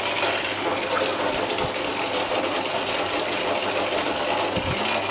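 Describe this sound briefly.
Steady running of a vacuum cleaner motor wired in series as the ballast for a microwave oven transformer, over a constant low hum.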